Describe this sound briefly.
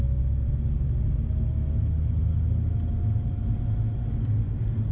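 Mazda RX-8's two-rotor rotary engine and road noise, heard inside the cabin as a steady low rumble.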